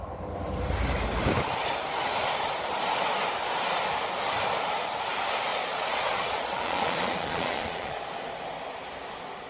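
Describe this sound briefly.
Diesel-hauled passenger train passing at speed.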